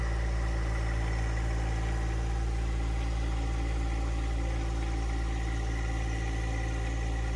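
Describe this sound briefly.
John Deere 1025R compact tractor's three-cylinder diesel engine running at a steady, even speed while the tractor is manoeuvred.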